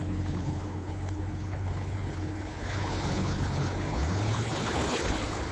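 Sea waves washing onto a beach, the wash swelling loudest in the second half. Under it an engine runs steadily, its pitch rising briefly a little after four seconds in.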